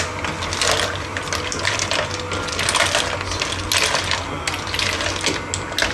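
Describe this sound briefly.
Sea snail shells clicking and clattering against one another and a hard container.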